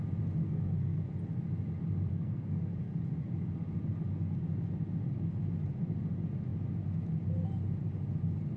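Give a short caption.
John Deere combine heard from inside the cab: a short beep.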